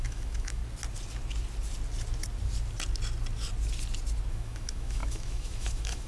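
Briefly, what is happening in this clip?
Small clicks and scratches of a precision Phillips screwdriver backing tiny screws out of the metal bracket inside an iPhone 8, scattered and irregular, over a steady low hum.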